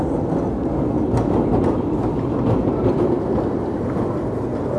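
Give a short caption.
Vintage electric street tram passing close by, its wheels rumbling steadily on the rails.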